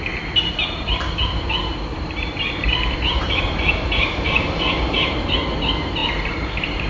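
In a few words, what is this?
swiftlet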